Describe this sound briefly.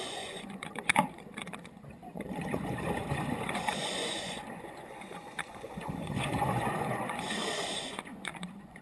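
Underwater breathing through a scuba regulator.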